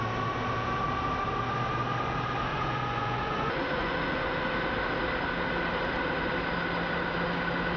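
Jet fighter engine running on the ground: a steady loud rush with a low hum and a high whine that rises slowly. The sound shifts abruptly about three and a half seconds in and again near the end.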